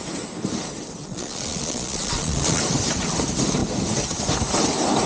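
Wind buffeting the microphone: a steady, flickering noise, heaviest at the low end, with a hiss joining about a second in.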